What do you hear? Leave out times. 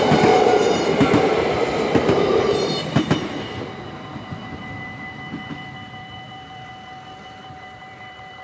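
A train passing over a level crossing.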